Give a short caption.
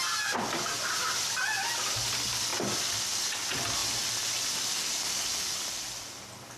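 Battered chicken of the woods mushrooms deep frying in hot oil in a cast iron pan, a steady sizzle with scattered sharp clicks.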